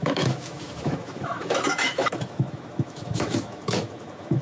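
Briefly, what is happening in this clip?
Kitchen counter handling sounds: knocks and clatter of plastic containers and food packaging being moved and set down.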